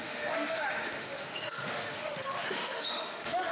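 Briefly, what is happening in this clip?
A basketball bouncing on a hardwood gym floor during live play, mixed with indistinct shouts from players and spectators, all echoing in a large gymnasium.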